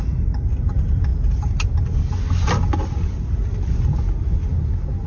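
Car driving, heard from inside the cabin as a steady low road and engine rumble, with two short clicks about one and a half and two and a half seconds in.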